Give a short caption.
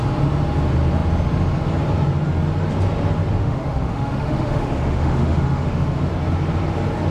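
Cabin sound of a Mercedes-Benz O405G articulated bus under way: the diesel engine drones low while the ZF Ecomat 4HP590 automatic gearbox whines loudly, its pitch rising and falling with road speed.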